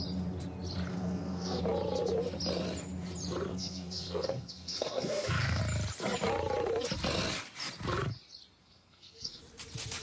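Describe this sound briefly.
Big cat roaring and growling.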